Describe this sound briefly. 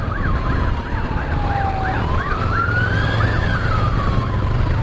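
Ambulance siren sounding, first a fast warble.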